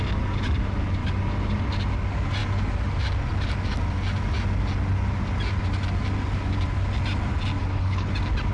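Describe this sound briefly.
Motor vehicle engine running steadily, loud and close, with a constant low hum.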